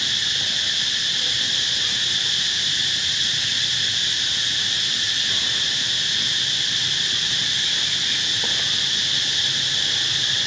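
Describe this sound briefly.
Steady, high-pitched drone of an insect chorus in tropical forest, unbroken throughout.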